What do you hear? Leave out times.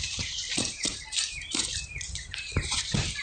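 Irregular wet slaps and pats of bare hands shaping cow dung cakes on the ground, with small birds chirping.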